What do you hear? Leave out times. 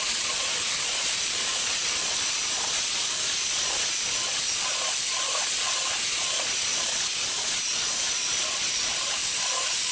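An electric power tool running steadily with a hiss and a high whine.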